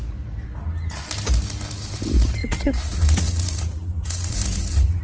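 Wind buffeting the microphone outdoors, an uneven low rumble and hiss with a few faint knocks.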